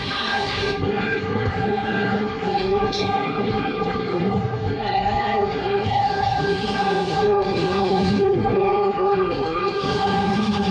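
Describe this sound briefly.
Belt-driven wood lathe running with a steady whine while a hand chisel cuts into a spinning wooden blank.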